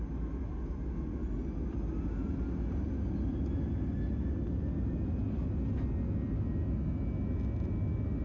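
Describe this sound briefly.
Boeing 737-800's CFM56-7B jet engines spooling up to takeoff thrust, heard from inside the cabin.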